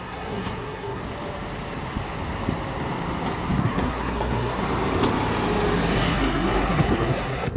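Street traffic with a heavy road vehicle's engine running. It builds to a strong low rumble as it draws near.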